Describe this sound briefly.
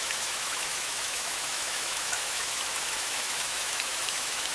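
Steady falling rain from a recorded rain soundscape: an even hiss of rainfall with scattered individual drops ticking through it.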